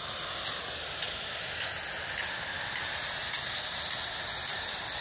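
Hose-reel irrigator's rain gun spraying water: a steady hiss of spray with a short sharp tick a little under twice a second, the gun's impact arm striking the jet.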